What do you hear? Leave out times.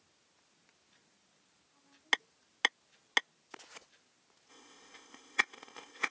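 Sharp single clicks of keypresses on a phone's touchscreen keyboard, six in all.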